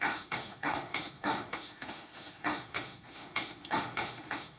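A spoon scraping and knocking against a steel kadai in quick, regular strokes, about three to four a second, while stirring semolina roasting in ghee with cashews.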